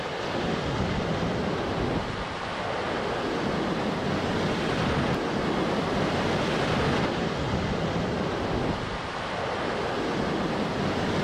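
Ocean surf breaking and washing around the shallows, swelling and easing in long surges every few seconds, with wind buffeting the microphone.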